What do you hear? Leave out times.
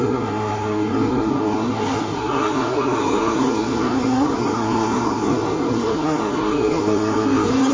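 Engine of a vehicle pulling the sled, running hard with its pitch sinking slowly.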